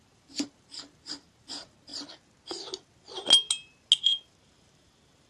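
Machined aluminium oil catch can being unscrewed by hand: about seven short rasps of the threads turning, roughly two a second, then a few ringing metal clinks as the bottom section comes apart.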